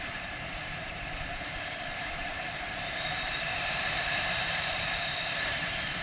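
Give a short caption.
Steady rush of air over a harness-mounted camera in paraglider flight, with faint steady whistling tones in the wind noise.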